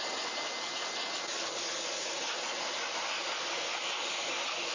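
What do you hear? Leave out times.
Pet grooming blow dryer, a hose-and-nozzle force dryer, blowing a steady rush of air into a dog's thick coat.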